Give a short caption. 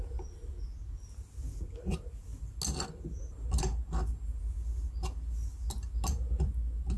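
Irregular sharp metallic clicks and knocks from a left-hand screw extractor and its wrench turning a stripped, Loctited brake disc screw out of a motorcycle wheel hub.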